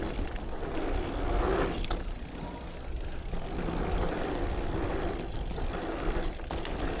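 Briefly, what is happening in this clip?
Mountain bike ridden fast over a wooden bridge and dirt singletrack: steady wind rush over the camera microphone with the rumble of knobby tyres on the trail, in uneven surges, and a few sharp rattles from the bike.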